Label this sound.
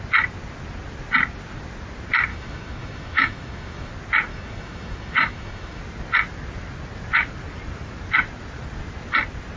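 clock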